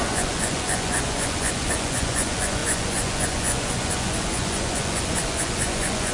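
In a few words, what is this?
chalk pencil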